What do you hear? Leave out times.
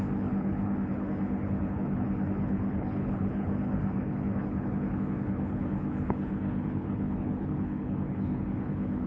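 Aquarium pump humming steadily.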